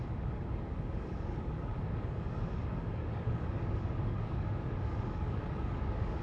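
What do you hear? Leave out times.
Steady low mechanical hum with a fainter steady whine above it, slowly growing louder.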